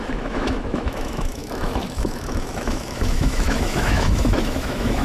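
Mountain bike ridden down a rocky trail: tyres rolling over rock, with a steady run of clicks and knocks as the bike rattles over bumps, over a low rumble of wind on the microphone. It gets somewhat louder about halfway through as the pace picks up.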